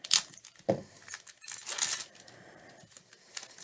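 A 2014 Topps Strata football card pack being torn open, its wrapper crinkling in several short bursts, the longest about two seconds in.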